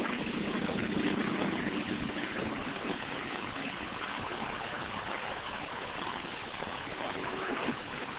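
Steady rushing noise with no clear pitch, like hiss or static on a field recording, cutting in abruptly at the start, with a few short sharp sounds near the end.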